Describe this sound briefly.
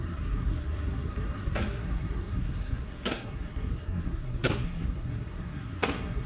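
Street traffic of cars and motorbikes, a steady low rumble of engines and tyres passing.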